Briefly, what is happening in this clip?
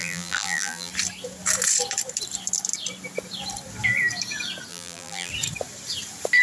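Birds chirping.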